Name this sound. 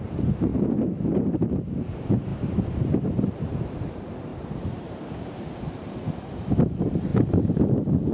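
wind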